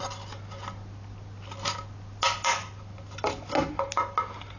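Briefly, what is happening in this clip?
The thin steel of a tin can being pierced and cut with hand tools: irregular metallic clicks, scrapes and crinkles, in clusters with short pauses.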